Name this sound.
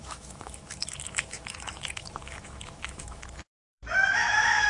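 rooster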